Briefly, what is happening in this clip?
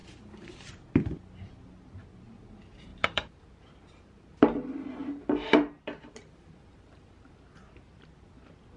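Knife slicing a rolled egg gimbap on a wooden cutting board.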